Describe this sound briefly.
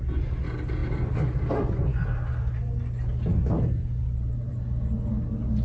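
Otis hydraulic elevator car travelling down: a steady low hum.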